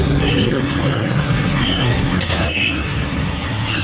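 Street traffic noise: a steady rumble of passing road vehicles, with a few short faint tones over it and a sharp click about two and a half seconds in.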